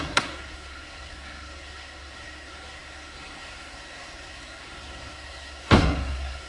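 2009 Chevrolet Traverse's driver door: two latch clicks as it opens at the start, then a single loud slam as it is shut about six seconds in, over a steady low hum.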